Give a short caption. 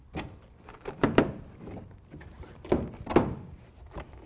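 Irregular knocks and thumps with some rustling, about seven or eight in all: a carpet-like truck bed liner panel being handled, folded under the plastic bed rail cap and pressed against the bed side.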